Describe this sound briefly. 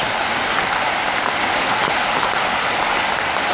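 Steady hiss of light rain, with scattered sharp ticks of drops hitting nearby surfaces.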